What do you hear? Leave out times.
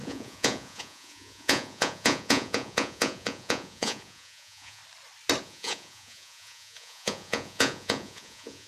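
Metal spoon scraping and knocking against a metal pot in quick runs of strokes as minced mutton keema is stirred, with short pauses between the runs. The keema fries with a light sizzle underneath.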